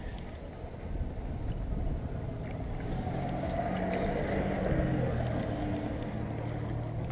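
Spinning fishing reel being cranked to retrieve a hooked fish, a steady low whirring whose pitch shifts as the winding speed changes, with wind buffeting the microphone.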